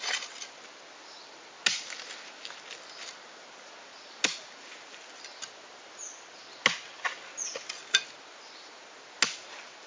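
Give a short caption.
Wood being chopped by hand.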